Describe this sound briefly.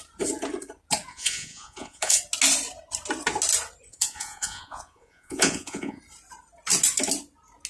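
Irregular clicks, taps and knocks of plastic and metal parts inside a DNP DS-RX1 dye-sublimation photo printer as the rubber roller, its bearing removed, is worked back into its slot by hand and with a knife.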